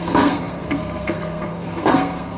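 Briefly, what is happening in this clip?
Kencove PD80 hydraulic tractor-mounted post driver pounding a wooden fence post.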